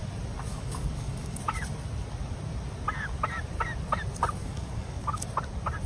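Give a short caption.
Hens clucking in short runs of quick notes, several runs coming one after another.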